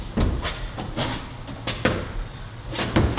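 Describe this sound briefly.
Several sharp knocks and thuds of a climber's hands and shoes striking the holds and panels of a steep indoor bouldering wall, at irregular intervals, the first the loudest.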